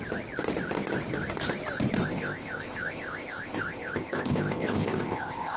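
Fireworks bursting with scattered sharp bangs over an alarm siren that warbles quickly and steadily up and down, about four times a second.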